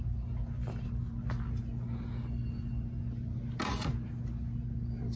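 Steady low electrical hum with a few faint clicks, and one short knock about three and a half seconds in, as a tennis racket is handled and set onto a racket-measuring machine.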